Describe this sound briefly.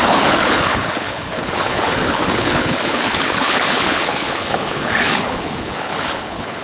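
Wind rushing over the microphone of a camera carried by a downhill skier, together with the hiss and scrape of skis on packed snow.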